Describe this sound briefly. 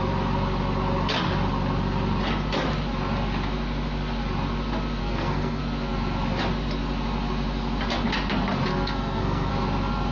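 JCB backhoe loader's diesel engine running steadily as it digs.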